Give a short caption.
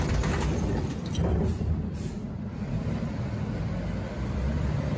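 Mack LR rear-loader garbage truck at work: the diesel engine runs steadily under frequent clanks and knocks of collection work.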